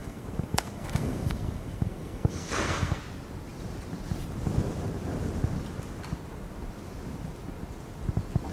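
Room tone of a lecture hall: a steady low rumble with a few soft clicks, one sharper click about half a second in, and a brief hiss about two and a half seconds in.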